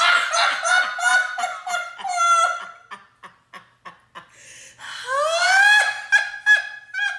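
Hard, high-pitched laughter in long fits, broken into short gasping pulses midway, then climbing sharply in pitch into a squealing laugh about two-thirds of the way through.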